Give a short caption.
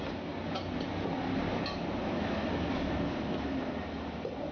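A steel tyre lever clinks and scrapes against the steel rim of a small rickshaw wheel in scattered sharp strikes as the tyre bead is levered off. Behind it, a loud steady rumble runs throughout.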